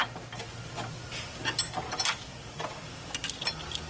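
Irregular light metallic clicks and knocks of a strut top caster/camber plate's nuts, bolts and spacer being worked by hand, over a steady low hum and hiss.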